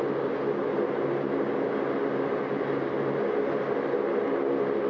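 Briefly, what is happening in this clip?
Jet airliner engines running steadily while the aircraft taxis: a continuous rush with several steady low tones held under it.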